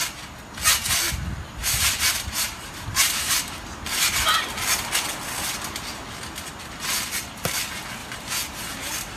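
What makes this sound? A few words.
trampoline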